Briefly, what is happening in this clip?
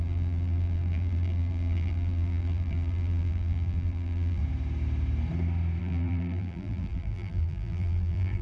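Dirt-track race car's engine heard from inside the cockpit under racing throttle, its pitch dropping as the throttle is lifted and climbing again as it is reapplied.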